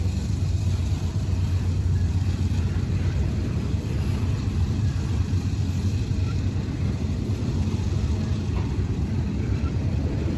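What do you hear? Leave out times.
Intermodal freight train's cars rolling past at close range: a loud, steady rumble of steel wheels on rail.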